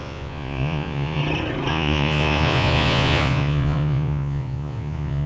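A motor vehicle running close by, a steady engine hum that sets in about half a second in and swells to its loudest about halfway as it passes, then fades.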